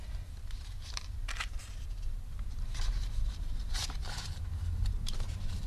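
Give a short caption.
Paper banknotes rustling as they are picked up and counted by hand: a handful of short crisp rustles over a low steady hum.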